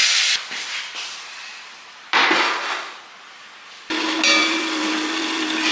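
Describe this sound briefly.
Kitchen cooking sounds across quick cuts.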